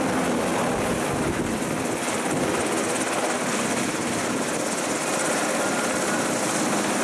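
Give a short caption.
US Coast Guard MH-60 Jayhawk helicopter's rotor and twin turbine engines running at a steady, loud level as it descends and sets down.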